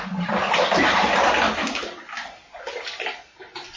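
Sugar syrup poured from a pan into an empty plastic fermenting bucket: a steady pouring splash for about two seconds that then breaks up into a few smaller dribbles and splashes.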